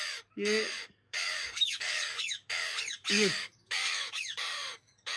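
Parrot held in the hand screeching harshly over and over, about nine short screams in a row, in distress as its chest feathers are plucked.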